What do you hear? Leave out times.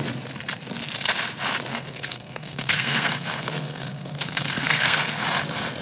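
Dry, crumbly grey concrete blocks crushed in the hands: gritty crunching as pieces break apart, with grit and dust pouring and trickling from the fingers, rising and falling in uneven waves.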